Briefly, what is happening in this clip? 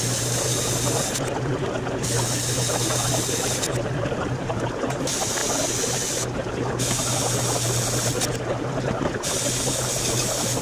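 AC TIG welding arc on aluminum body panels.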